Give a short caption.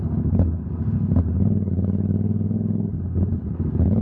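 Yamaha MT-07 parallel-twin engine running at low revs in traffic, with wind buffeting the helmet-mounted microphone.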